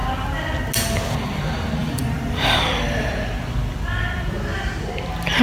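A woman sighing, one audible breath about two and a half seconds in, over low room noise, with a single sharp click about half a second in.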